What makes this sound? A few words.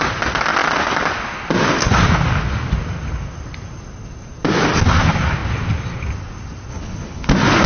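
fireworks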